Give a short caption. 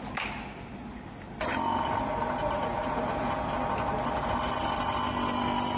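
Two sharp clicks.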